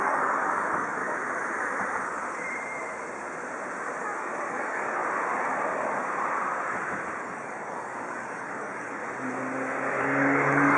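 Steady rushing noise over the murmur of a large crowd. About nine seconds in it swells, with a low steady hum underneath.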